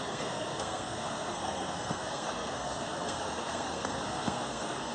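Shallow river running fast over rocks: a steady rush of white water.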